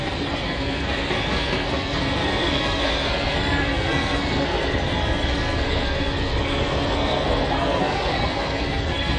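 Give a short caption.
BNSF covered hopper cars of a grain train rolling steadily past: continuous rumble of steel wheels on rail with clickety-clack over the joints, and a few steady ringing tones over the noise.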